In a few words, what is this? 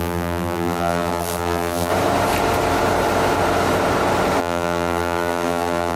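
machinery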